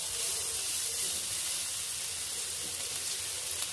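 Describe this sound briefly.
Sliced onion and carrots sizzling in hot oil in a frying pan while a spatula stirs and scrapes them around the pan.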